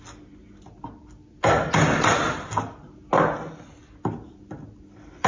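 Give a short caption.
Wooden mallet striking a mortise chisel cut into clamped timber.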